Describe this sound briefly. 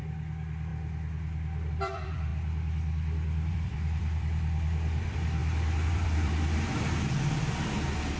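Diesel locomotive hauling a freight train approaching and passing through a station, its engine drone growing louder.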